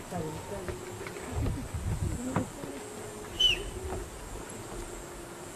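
A flying insect buzzing close by, a steady drone that wavers slightly in pitch, with low rumbling noise in the first few seconds and one short, high, falling chirp about halfway through.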